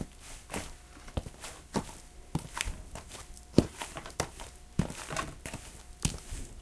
Walking on slightly crunchy road